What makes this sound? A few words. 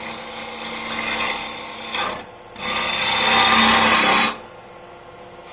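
wood lathe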